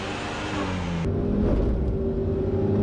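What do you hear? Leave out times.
Suzuki Vitara 4x4 engine revving up and down again and again while the vehicle drives off-road in mud.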